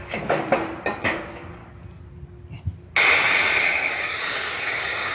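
Heavy square steel tube clanking a few times against the steel frame rack. About two and a half seconds in, a pneumatic bellows jack starts a loud steady hiss of compressed air through its hose control.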